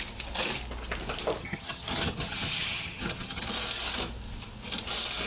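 Packing tape on a cardboard shipping box being cut and torn open with a small blade: several separate scratchy, tearing strokes, with a sharp knock about half a second in.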